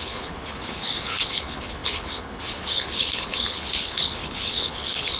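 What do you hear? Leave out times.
A folded paper sachet stirring instant drink mix in a small cup.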